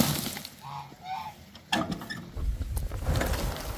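Two short calls from farm fowl about a second in, following a rustling scrape at the start; a sharp click and a low rumbling noise come in the second half.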